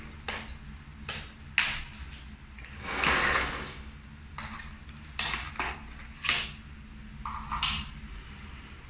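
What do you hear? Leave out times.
Handling noise from assembling a corded stick vacuum: scattered light plastic clicks and knocks as the parts and power cord are set down and fitted together.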